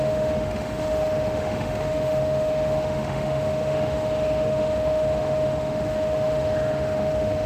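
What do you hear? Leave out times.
SBB Re 460 electric locomotive standing at the platform, giving off one steady high whine over a fan-like hiss and a low hum.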